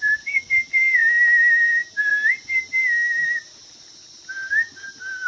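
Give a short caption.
A man whistling a slow tune.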